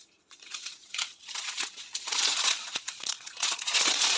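Crinkly plastic: strips of small plastic bags of diamond painting drills being handled and shifted over cellophane wrapping. It starts about half a second in, crackling lightly, and gets louder in the second half.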